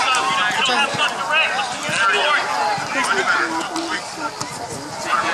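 Indistinct talking of several sideline spectators overlapping, with no clear words. A single sharp knock sounds near the end.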